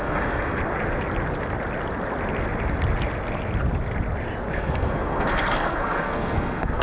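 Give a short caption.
Wind buffeting the microphone over sea water sloshing and lapping around a surfboard, with scattered small splashes and knocks.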